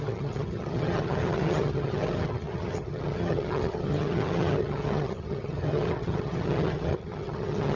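A boat's twin engines running steadily at cruising speed, a low even hum, under the hiss of heavy rain and spray on the pilothouse windows.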